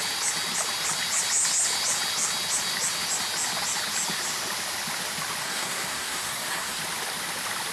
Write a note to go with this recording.
Cicadas called, Stream sound, Frogs called, The upper reaches of the river, Bird sounds, Zoom H2n MS+XY